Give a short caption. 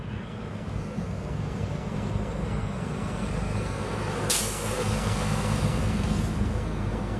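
Highway traffic passing close by: heavy trucks and cars giving a continuous low engine and tyre rumble.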